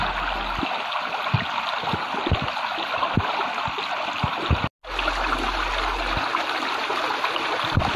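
Steady rush of a shallow stream running over rocks, along with water spouting from bamboo pipes, and scattered sharp knocks. The sound cuts out briefly about four and a half seconds in and drops much quieter near the end.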